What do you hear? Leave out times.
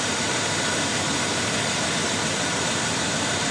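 A 1987 Avanti's Chevrolet V8 idling steadily, heard up close in the open engine bay.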